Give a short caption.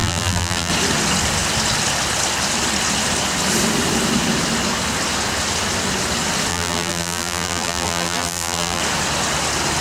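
A steady rushing noise.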